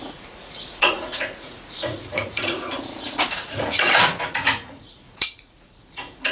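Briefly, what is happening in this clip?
Steel rods and a steel cone clinking, clanking and scraping against a steel worktable as the pieces are handled and positioned, in scattered sharp metallic knocks.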